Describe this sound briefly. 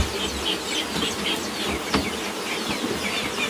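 Birds chirping and chickens clucking, faint, with a few sharp knocks scattered through.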